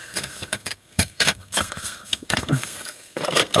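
Scattered light clicks and rattles of hands handling a small plastic toy car's battery cover, just after its screw has been tightened.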